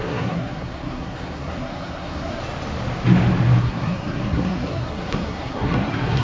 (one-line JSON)
{"title": "鐵線里, Magong City - Wind and Banner", "date": "2014-10-23 12:37:00", "description": "Wind and Banner, At bus stop, Close to being dismantled prescription\nZoom H2n MS+XY", "latitude": "23.53", "longitude": "119.60", "altitude": "4", "timezone": "Asia/Taipei"}